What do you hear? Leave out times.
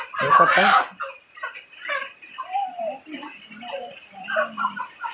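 A chicken calling in repeated loud, harsh bursts while a person holds it in their hands.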